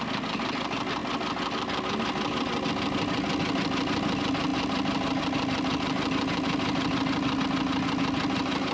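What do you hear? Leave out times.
Engine of a snow-covered tracked compact loader with a snowblower attachment running steadily.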